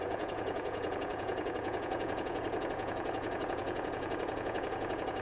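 Electric domestic sewing machine running steadily at speed, stitching a straight seam through two layers of cotton patchwork squares with a fast, even rhythm of needle strokes.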